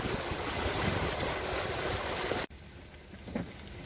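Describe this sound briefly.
Rain and road traffic on waterlogged streets: a steady wash of noise as vehicles drive through the water.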